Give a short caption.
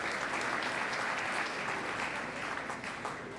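Audience applauding, opened by a short whooping cheer.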